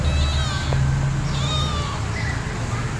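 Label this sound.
cat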